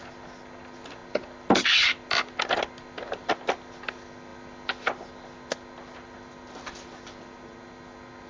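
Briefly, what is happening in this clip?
A scattered run of sharp clicks, knocks and short rustling bursts, mostly in the first two-thirds, over a steady electrical hum.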